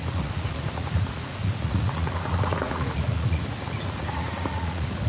Sat on the rocks outside Nesbister Böd, Whiteness, Shetland Islands, UK - Listening to terns, wind, sheep and otters outside the camping böd
The böd at Nesbister is in a truly beautiful situation, a fifteen minute walk from where you can dump a car, perched at the edge of the water, at the end of a small, rocky peninsula. There is a chemical toilet and a cold tap there, and it's an old fishing hut. People who have stayed there in the past have adorned the ledge of the small window with great beach finds; bones, shells, pretty stones, pieces of glass worn smooth by the sea, and driftwood. There is a small stove which you can burn peat in, and I set the fire up, ate a simple dinner of cheese and rice cakes, then ventured out onto the rocks to listen to everything around me. Terns are the loudest thing in the evening by Nesbister, but the sheep who graze all around the peninsula were doing their evening time greetings, and the otters who live on a tiny island quite near to the böd were shyly going for their swims.